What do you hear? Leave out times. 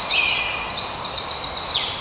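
A chorus of several songbirds singing at once, faint, their rapid trilled phrases overlapping.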